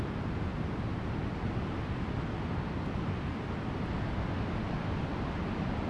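Steady, low rushing noise of wind and sea, with no distinct events.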